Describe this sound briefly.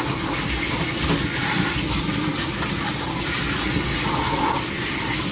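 Handheld shower sprayer running steadily, water spraying through a wet dog's coat and splashing into the tub as the shampoo is rinsed out.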